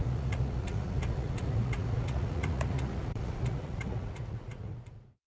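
Car cabin road noise: a steady low engine and tyre rumble while driving on a snowy road, with an even ticking about three times a second; it all fades out about five seconds in.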